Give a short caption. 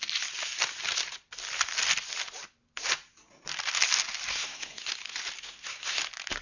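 A spatula softly working cream cheese filling in a glass bowl.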